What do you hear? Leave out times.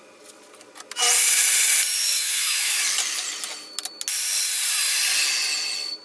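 Bosch metal cut-off saw cutting thin-walled steel square tubing.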